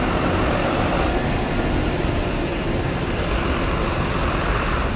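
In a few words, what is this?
traffic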